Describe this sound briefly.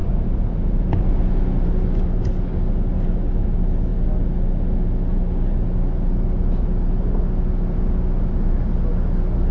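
City bus engine droning steadily, heard from inside the passenger cabin, with a few faint clicks and rattles.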